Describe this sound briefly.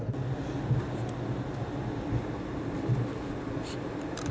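Passenger train running on the rails, heard from aboard the coach: a steady rumble with a low hum.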